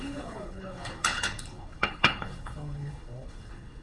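Ceramic plates and cutlery clinking on a table: a few sharp clinks, about a second in and twice near the middle, with faint voices in the background.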